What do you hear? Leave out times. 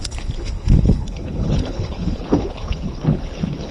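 Strong wind buffeting the microphone in uneven gusts.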